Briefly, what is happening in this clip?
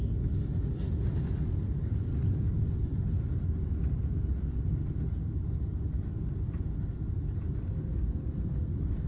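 Airliner cabin noise on the ground roll: a loud, steady low rumble of the jet engines and wheels on the runway, easing off gradually as the plane slows and turns onto the taxiway.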